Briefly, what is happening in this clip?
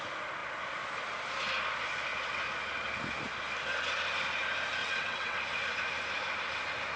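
DE10 diesel-hydraulic locomotive running as it draws away along the tracks.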